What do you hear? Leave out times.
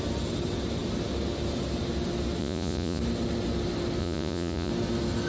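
Hydraulic scrap metal baler running: a steady mechanical hum and whine from its hydraulic power unit, with two low tones held throughout.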